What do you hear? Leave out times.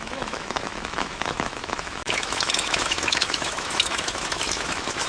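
Heavy rain falling steadily and pattering on the surfaces around, with several abrupt changes in loudness and brightness.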